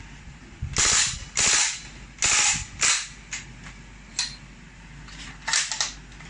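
SRC MP5 CO2 gas-blowback airsoft gun firing in full auto: four loud sharp bangs of the blowback action over about two seconds, starting about a second in. Fainter metallic clacks follow near the end as the 35-round CO2 magazine runs out and the bolt locks back on the last shot.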